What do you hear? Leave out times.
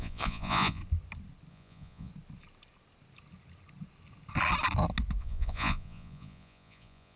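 Sea kayak moving on calm water.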